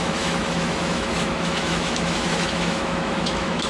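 Steady low hum and hiss of room tone, with a few faint crinkles near the end as bubble wrap is pulled off a part.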